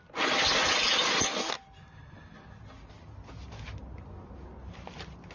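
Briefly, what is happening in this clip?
Cordless drill turning a large step drill bit through an aluminium sump pan, enlarging a hole to AN10 size for a weld-in fitting. It cuts in four bursts.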